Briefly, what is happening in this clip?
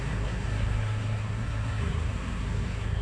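A small engine running steadily with a low, even hum.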